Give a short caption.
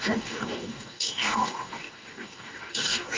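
Metal spatula stirring and scraping chicken around a cooking pot, with several sharp clanks of metal on the pot. The chicken is being browned in its spices (bhuna/kosha stage).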